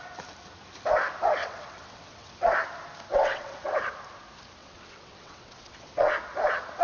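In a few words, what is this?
dog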